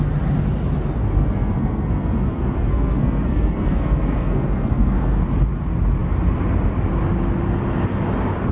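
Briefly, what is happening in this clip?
Jet airliner's engines at takeoff power: a loud, steady rumbling roar as the aircraft rolls down the runway and climbs away.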